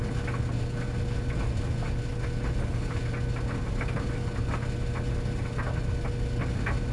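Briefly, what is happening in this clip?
Commercial laundromat tumble dryers running: a steady low hum with a faint constant tone above it, and irregular light clicks and ticks scattered throughout as the load tumbles in the turning drum.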